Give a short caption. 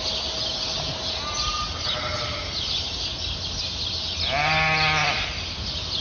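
Sheep bleating in a lambing barn.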